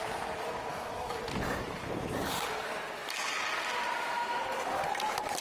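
Hockey skates gliding and scraping over rink ice, with a sharp knock about two and a half seconds in. Near the end comes a quick run of clicks as a hockey stick taps the ice and the puck.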